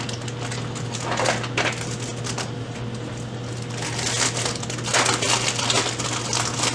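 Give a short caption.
Rummaging through a plastic compartment box of IC sockets.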